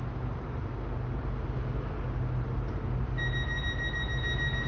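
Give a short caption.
Inside a stationary electric commuter train at a station: the train's onboard equipment gives a steady low hum.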